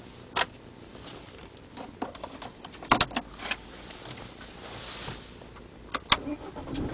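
Several short, sharp plastic clicks, one alone and then in small clusters, from a BMW 1 Series' steering-column stalk and switchgear being worked by hand. A steady low hum of the car's cabin runs underneath.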